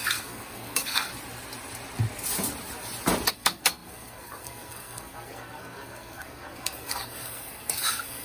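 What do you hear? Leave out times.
Utensil scraping and clinking against a cooking pot as pepper shrimp is stirred, in short irregular strokes over a steady low sizzle of frying.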